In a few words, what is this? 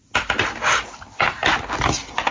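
planner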